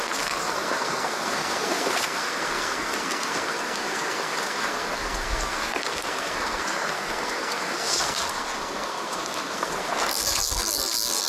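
Shallow creek water running steadily over a rocky riffle. Near the end a louder, high-pitched rasp joins it.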